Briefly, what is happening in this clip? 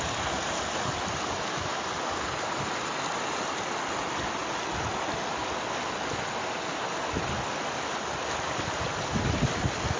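Steady loud rush of floodwater churning over and through a river causeway.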